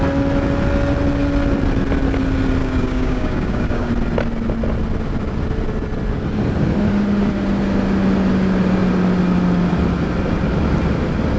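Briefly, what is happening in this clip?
Kawasaki ZX-10R's inline-four running through a Graves titanium full race exhaust at road speed, with wind rushing over the microphone.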